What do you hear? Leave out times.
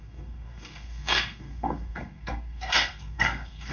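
Steel wrench clinking and clanking against a bearing puller as it is fitted and turned to draw out the front output shaft bearing of a Jeep NP231 transfer case. The metallic clicks come irregularly, about a dozen in all, a few with a brief ring.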